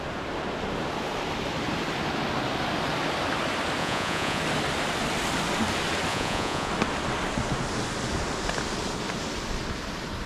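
Steady rush of flowing water, an even hiss-like roar that grows a little brighter around the middle.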